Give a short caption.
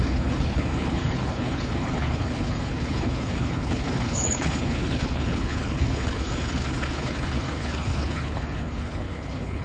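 Double-decker buses running close by.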